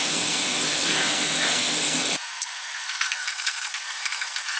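Grated carrot and coriander frying in a steel kadhai with a steady sizzle, then, about two and a half seconds in, a wooden spatula stirring and scraping against the steel pan with many small scrapes and ticks.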